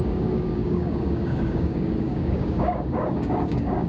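Steady low rumble of cabin noise inside an Airbus A320-200 as it taxis to the gate with its engines idling, a faint whine in it slowly dropping in pitch. About three seconds in, a voice in the cabin starts over it in short broken bursts.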